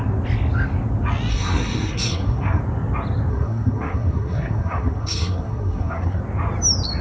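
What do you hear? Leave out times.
Common starlings singing: a varied string of short whistles, clicks and chatter.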